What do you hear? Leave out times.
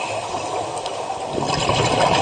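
Scuba diver breathing through a regulator underwater: three inhalations, each a short hiss from the demand valve, alternate with two exhalations, each a longer burst of bubbles gurgling out of the exhaust valve, in a slow, even breathing cycle.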